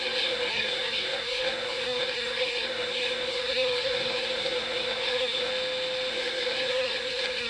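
A vacuum cleaner running steadily, its suction drawing air through a Lego vacuum engine to power it: a loud, even rush of air with a steady whine.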